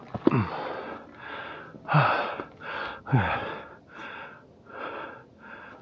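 A hiker breathing hard in quick, regular breaths, about one every three-quarters of a second, from the effort of climbing a steep, rocky trail.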